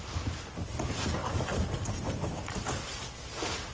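A large cardboard box being opened and handled: cardboard rustling and scraping, with scattered knocks.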